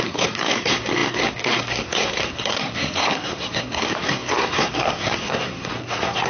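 Serrated knife sawing through a freshly baked sourdough garlic bagel on a wooden cutting board: a steady run of short back-and-forth strokes, about three a second.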